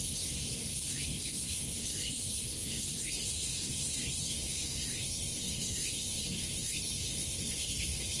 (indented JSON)
{
  "title": "545台灣南投縣埔里鎮暨南大學, NCNU library, Puli, Taiwan - Natural sounds around the NCNU library",
  "date": "2015-09-02 10:25:00",
  "description": "Cicadas sounds and bird calls at the campus of National Chi Nan University.\nDevice: Zoom H2n",
  "latitude": "23.95",
  "longitude": "120.93",
  "altitude": "585",
  "timezone": "Asia/Taipei"
}